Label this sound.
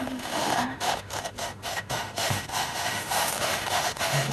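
pufferfish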